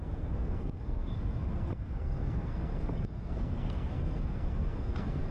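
Wind buffeting a handheld camera's microphone, a loud, uneven low rumble with a couple of brief dips.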